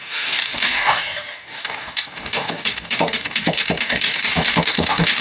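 A metal utensil stirring a thick baking mixture in a stainless steel bowl, clicking and scraping rapidly against the bowl, many strokes a second. The clicking starts about one and a half seconds in.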